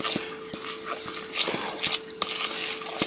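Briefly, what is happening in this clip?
Thick chocolate cake batter being folded and stirred in a mixing bowl: irregular wet scraping and squelching of the utensil through the batter and against the bowl, over a faint steady hum.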